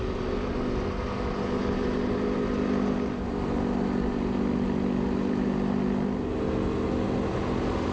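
Motorcycle engine running at a steady cruise, heard from on the bike, with a constant hum and a low wind rumble on the microphone.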